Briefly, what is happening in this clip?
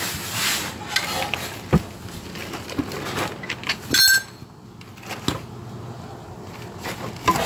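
Hammer striking steel shims on top of a concrete pier cylinder, driving them tight against the underside of a raised concrete slab: a run of sharp metallic clinks and knocks, some ringing.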